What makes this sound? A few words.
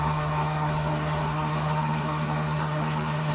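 motorcycle engine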